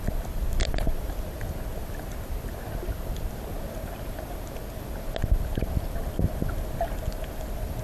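Muffled underwater sound picked up by a submerged camera: a steady low rumble of moving water and handling, with a few sharp clicks, two in quick succession about a second in and one more about five seconds in.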